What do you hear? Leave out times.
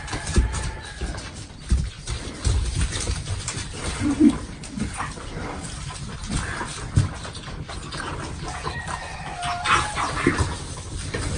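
Farm animals.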